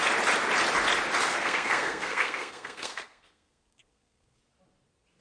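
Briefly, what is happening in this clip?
Audience applauding.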